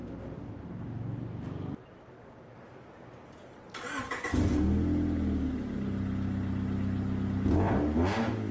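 Honda Accord engine starting about three and a half seconds in and running loudly through its exhaust with the muffler cut off. It is revved briefly around seven and a half to eight and a half seconds in.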